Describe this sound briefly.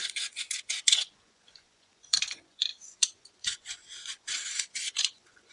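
Vegetable peeler scraping thin strips of skin off a raw white asparagus spear: faint, repeated scraping strokes with short pauses between them.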